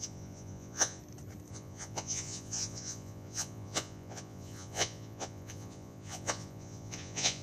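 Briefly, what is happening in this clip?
Scissors snipping plastic drinking straws into petal shapes.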